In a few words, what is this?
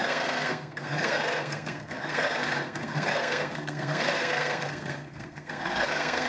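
servo motor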